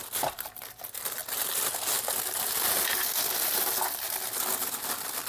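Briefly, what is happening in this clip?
Thin clear plastic bag crinkling and rustling as a plastic pooper scooper is worked out of it by hand, an irregular crackle throughout.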